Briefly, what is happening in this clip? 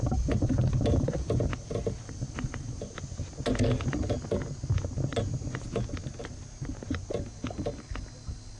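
Paddling a small inflatable boat: splashy paddle strokes in the water and irregular knocks of the paddle against the boat.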